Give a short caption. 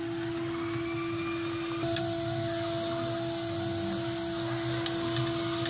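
CNC router spindle running with a steady whine while a small end mill carves a wooden log turning on the 4-axis rotary, with rough cutting noise and scattered chip clicks. Higher whines from the axis drive motors rise, hold and fall again as the machine moves.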